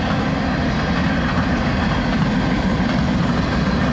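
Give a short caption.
Freight train cars rolling past.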